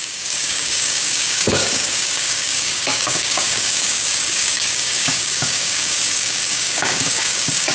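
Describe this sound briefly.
Shrimp sizzling in hot oil in a stainless steel pan, a steady hiss, with scattered sharp clicks and taps of metal tongs against the pan as the shrimp are turned.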